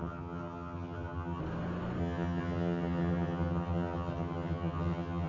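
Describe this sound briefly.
Snowmobile engine running steadily at trail speed.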